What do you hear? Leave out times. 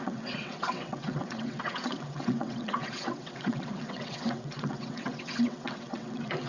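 A paddle dipping and pulling through harbour water: irregular splashes and drips, stroke after stroke, over a steady low hum.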